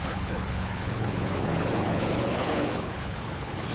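Steady rush of a rocky mountain creek, with wind buffeting the microphone as a low rumble.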